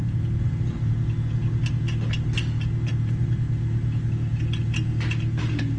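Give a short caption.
Carbureted engine of a G-body Chevrolet Malibu idling steadily.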